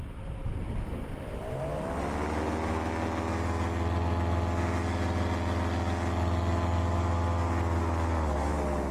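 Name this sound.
paramotor engine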